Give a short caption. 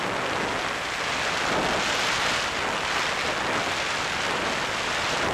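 Loud, steady rush of air over the microphone of an action camera carried on an FPV Raptor model plane in flight, swelling and easing a little as it banks.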